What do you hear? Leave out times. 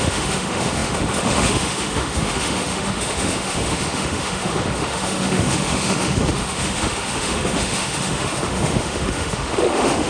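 Passenger train running at speed: a steady rumble and rattle of the coach wheels on the rails, with irregular knocks and a faint low hum that comes and goes.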